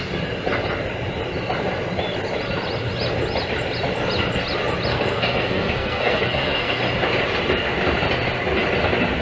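Seibu Railway electric train running along the line: a steady rumble of wheels on rail.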